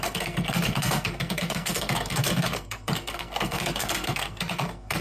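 Fast typing on a computer keyboard: a quick, continuous run of key clicks that stops about four and a half seconds in.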